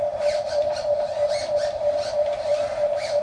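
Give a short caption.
Huina 1550 RC excavator's electric motors and gearboxes giving a steady whine as the boom and bucket swing.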